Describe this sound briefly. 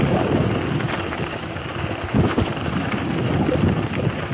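Wind rushing over the microphone and tyres crunching over loose gravel as a mountain bike rolls downhill, with a few sharp knocks and rattles from the bike over stones.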